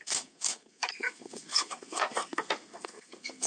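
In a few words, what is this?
cordless drill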